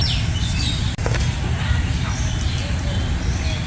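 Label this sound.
ambience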